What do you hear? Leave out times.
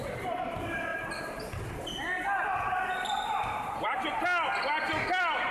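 Basketball game on a hardwood gym floor: the ball bouncing as it is dribbled.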